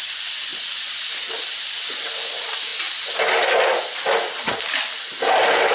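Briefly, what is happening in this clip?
Air hissing out of a Craftsman tractor tire through its valve stem with the valve core removed.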